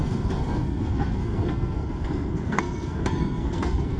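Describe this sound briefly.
Freight train of BNSF covered hopper cars rolling past: a steady rumble of steel wheels on rail with frequent clicks as wheels cross rail joints, and a brief faint wheel squeal now and then.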